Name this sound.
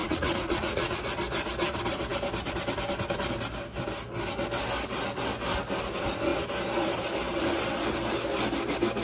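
scrubbing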